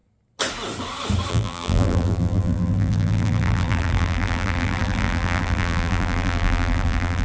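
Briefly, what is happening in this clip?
Harley-Davidson Road Glide's Milwaukee-Eight V-twin being started for the first time after its fuel filter was replaced.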